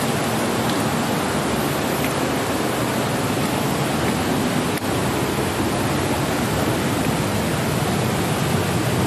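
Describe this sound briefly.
Waterfall rushing steadily, a loud even roar of falling water.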